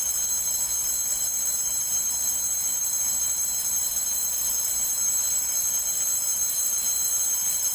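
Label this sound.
departure bell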